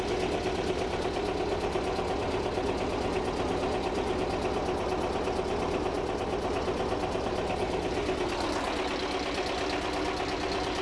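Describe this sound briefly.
Old two-cylinder marine diesel engine of a homemade displacement boat, running steadily with a knocking diesel beat.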